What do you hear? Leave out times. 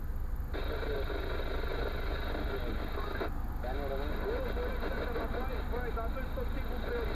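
Car engine idling, a steady low rumble inside the cabin, with indistinct voices talking over it for much of the time.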